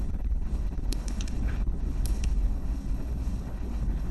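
A loud, rough low rumble with a creaking quality, overlaid by a few short sharp clicks: a quick cluster about a second in and two more a little after two seconds.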